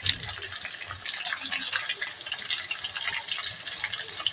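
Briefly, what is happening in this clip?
Whole black pomfret frying in hot oil in an aluminium kadhai on a lowered flame: a steady sizzle with a constant patter of fine crackles.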